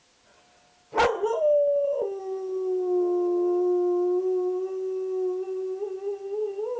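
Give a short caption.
Greyhound rooing.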